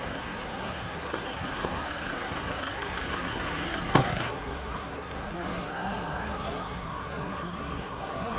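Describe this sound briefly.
Steady noise of a running vehicle that slowly grows louder.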